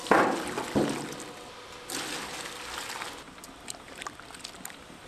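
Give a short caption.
Liquid being ladled and poured at a cooking stall: broth scooped from a boiling stockpot and sauce poured into a steel tray. Several loud splashes and clatters stand out over a steady background hum.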